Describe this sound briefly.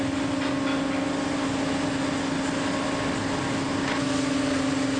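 Fishing boat's engine running steadily, heard inside the wheelhouse as a constant drone.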